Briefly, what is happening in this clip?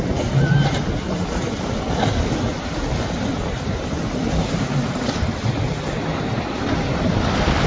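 Outboard-powered center-console boats running fast through choppy inlet waves: a steady rumble of engines and rushing water.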